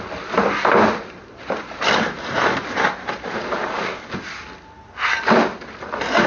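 Crushed ice being scooped and packed in a plastic-lined tub while re-icing fish: a run of irregular crunches, knocks and plastic rustling, loudest about half a second in, with a short lull near the middle.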